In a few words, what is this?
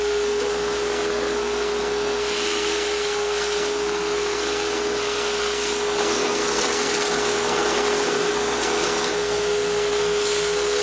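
drill press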